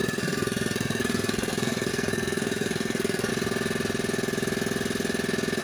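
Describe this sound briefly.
A small engine on board the outrigger fishing boat running at a steady, unchanging speed, with a steady whine over its hum.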